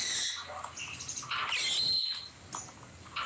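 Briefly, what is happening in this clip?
Several rosy-faced lovebirds chattering and screeching in loud, high-pitched calls, nearly unbroken.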